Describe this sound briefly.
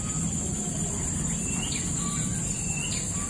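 A steady high-pitched insect drone from tropical insects.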